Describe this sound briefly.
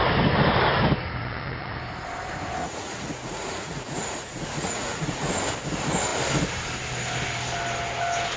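JR Shikoku 2000 series tilting diesel express railcars passing close at speed, engines running and wheels rolling loudly on the rails.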